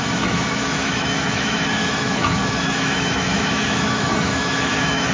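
Voron 2.4 CoreXY 3D printer running a print: a steady mechanical hum with several fixed whining tones from its motors and cooling fans as the toolhead moves.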